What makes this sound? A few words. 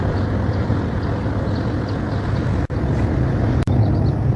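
ship engine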